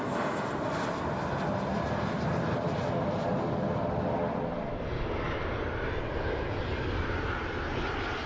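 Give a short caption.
Jet engines of Boeing 737 Classic airliners, CFM56-3 turbofans. First a 737-300 runs on the runway with a loud, steady rumble and a high whine.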